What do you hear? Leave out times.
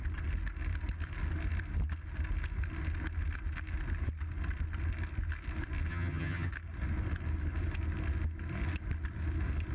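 Loud, steady low rumble of wind and riding vibration picked up by a bicycle's seat-post-mounted GoPro Hero 2 as the bike rolls along a paved path, with motor traffic running in the lanes alongside.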